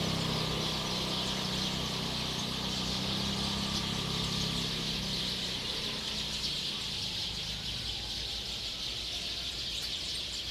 金崙村, Taimali Township - Birdsong
Birdsong, In the street, Small village, Traffic Sound
Zoom H2n MS +XY